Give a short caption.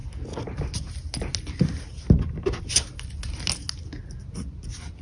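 Graphite pencil scratching on drawing paper in quick, light, repeated strokes, with a few sharper ticks among them.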